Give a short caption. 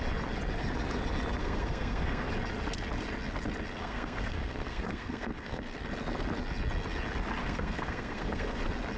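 Mountain bike ridden downhill on a dirt trail: a steady rush of wind on the microphone and tyre noise, with scattered knocks and rattles from the bike over the ground.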